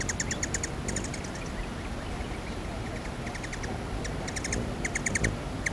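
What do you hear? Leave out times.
Hummingbird chattering.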